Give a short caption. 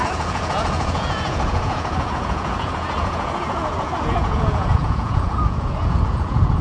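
Outdoor street ambience.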